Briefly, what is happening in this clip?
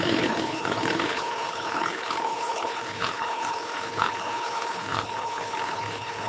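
Electric hand mixer running at a steady whine, its twin wire beaters churning flour into batter in a plastic bowl, with frequent light ticks as the beaters knock against the bowl.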